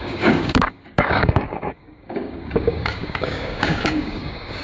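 Plastic tub knocking and scraping on a hard floor while a dog with its head stuck inside it moves about, in irregular knocks and scrapes with handling noise.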